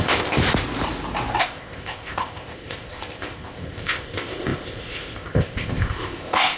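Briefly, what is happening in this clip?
Scattered light clicks and knocks of objects being handled.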